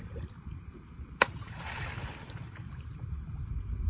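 Paddle strokes from a small wooden boat: a sharp knock about one and a half seconds in and again near the end, each followed by water swishing and splashing as the paddle pulls through. A low rumble of wind on the microphone runs underneath.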